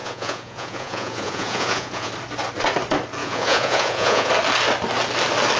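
Long black latex modelling balloon rubbing and squeaking as it is wrapped around and twisted in, with two sharp snaps about three seconds in.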